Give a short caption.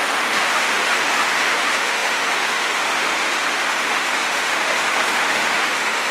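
Large arena crowd applauding, slowly dying away.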